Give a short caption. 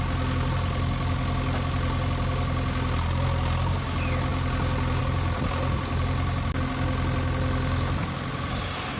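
A heavy-vehicle engine idling steadily, the engine sound of a backhoe loader.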